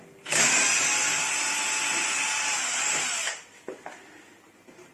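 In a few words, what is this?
power drill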